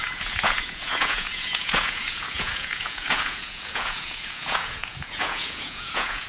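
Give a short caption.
Footsteps at a steady walking pace on a concrete floor.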